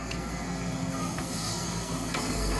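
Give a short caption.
Excavator's diesel engine running steadily, with several sharp metal clanks.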